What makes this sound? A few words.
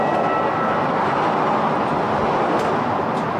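train bell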